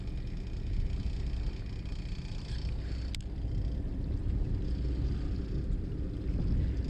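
Wind buffeting the microphone on a fishing boat, a steady low rumble, with one sharp click about three seconds in.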